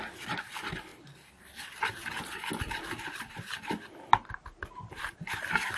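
Wire whisk stirring powdered sugar and water into icing in a stainless steel bowl: a rhythmic scraping and swishing, with a sharp clink of the whisk against the bowl about three and a half seconds in.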